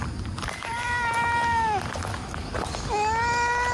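Orange tabby cat meowing twice. Each meow is long and held at an even pitch, then drops at the end; the first starts just under a second in and the second about three seconds in.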